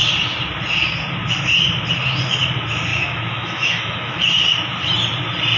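A steady low background rumble with short, irregular scratchy strokes of a pen on paper.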